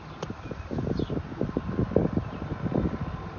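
A golf wedge chopped steeply down into bunker sand right behind the ball, the leading-edge-first shot for a bunker with little sand: one sharp strike about half a second in, with a short hiss of sprayed sand. Then uneven low rumbling of wind on the microphone.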